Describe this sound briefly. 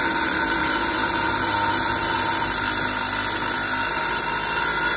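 Angle grinder with a cutting disc biting steadily into a small compressor's metal casing, a loud high-pitched whine with sparks thrown.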